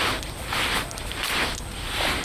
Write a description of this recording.
… part of my daily walk through the bush, from Binga Centre, passed Binga High, up to Zubo office... (...still testing the H2N, we got for the women…. Well, for soundscape recordings at least, a handle of sorts will be advisable…)